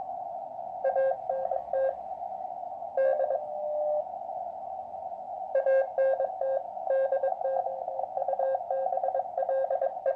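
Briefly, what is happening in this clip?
Morse code (CW) being received on a QRP Labs QCX transceiver: a single tone of about 600 Hz keyed in quick dots and dashes, in spurts with short pauses, over the receiver's narrow band of hiss, heard through a small external speaker. The incoming signal spells out the other operator's antenna and rig ('ANT DOUBLET ES USING FULL QSK').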